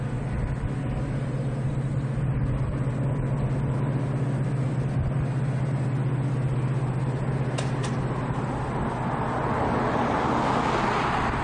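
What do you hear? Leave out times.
Diesel freight locomotive hauling a coal train, approaching: a steady low drone.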